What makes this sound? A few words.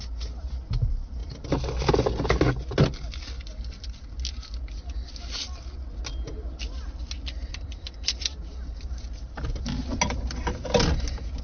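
wiring connectors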